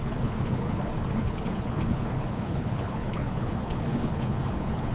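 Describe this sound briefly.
Inside a moving city bus.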